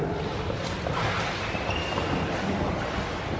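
Scuffling on a concrete floor: a body and clothing dragged along it, with shoes scraping and shuffling, a steady rustling scrape with a few faint knocks.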